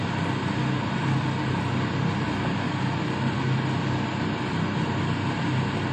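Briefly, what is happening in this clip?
Noodles and vegetables stir-fried in a wok, tossed with a wooden spatula, under a steady fan drone from the kitchen.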